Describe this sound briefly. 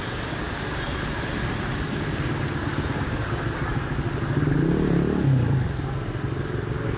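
Motorbike and car engines running steadily in street traffic on a flooded road.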